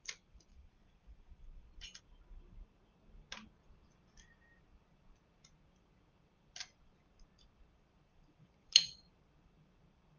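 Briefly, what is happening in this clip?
Scattered sharp clicks and taps of metal tweezers and a plastic spudger on the internal parts of a Redmi Note 9 Pro smartphone being taken apart, about a dozen at uneven intervals.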